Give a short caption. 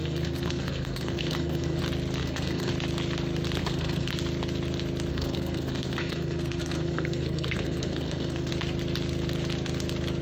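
A burning building crackling and popping irregularly, over a steady low hum.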